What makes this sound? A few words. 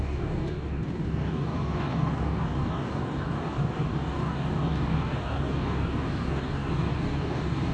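engine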